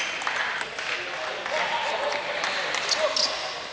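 Table tennis ball in play: a run of sharp, irregular clicks of the ball striking the bats and the table, with voices in the hall.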